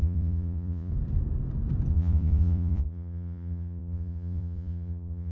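Steady low rumble of road and engine noise heard inside a moving car's cabin. There is a brief click about three seconds in, after which the sound turns a little quieter and duller.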